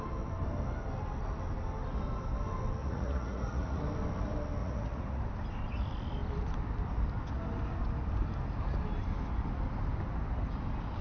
Millennium Park, Chicago, IL, USA - Soundwalk from Lurie Garden to Randolph Street
Soundwalk from Lurie Garden to Randolph Street. Includes sounds of birds and pedestrians in the garden, street traffic, and Grant Park Orchestra concert at Pritzker Pavilion.
18 July 2014